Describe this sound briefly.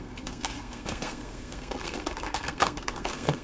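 Plastic external hard drive enclosure being handled and pressed along its seams, giving irregular light clicks, taps and creaks as the case is worked at to find how it opens.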